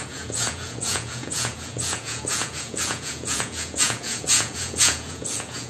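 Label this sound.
balloon pump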